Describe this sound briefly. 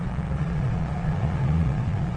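A steady low hum holding one unchanging pitch, over an even background rumble.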